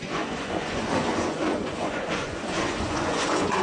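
Footsteps crunching and scuffing over the loose rock and gravel floor of a cave passage, in an uneven run of steps with a louder scrape near the end.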